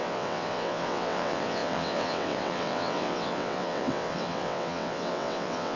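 Steady roar of ocean surf breaking below a sea cliff, with faint high chirps scattered over it and a single small click about four seconds in.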